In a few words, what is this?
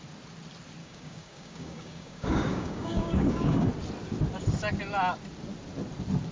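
thunder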